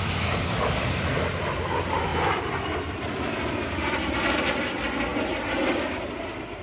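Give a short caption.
An F-35's jet engine roaring as it flies past in formation with a P-38 Lightning, the sound sweeping as the pair passes.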